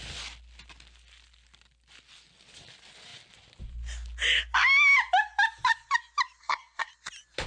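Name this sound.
laughter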